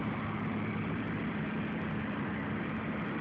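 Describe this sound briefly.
Tractor engine running steadily under load, driving a Tozamet FG-650B soil stabilizer whose rotor churns through snow-covered soil; a steady low drone over a dense mechanical rumble.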